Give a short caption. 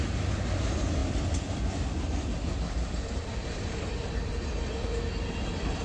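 Train passing close by.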